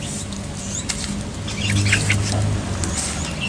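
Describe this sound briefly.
Small birds in an aviary making scattered faint chirps over a low steady hum.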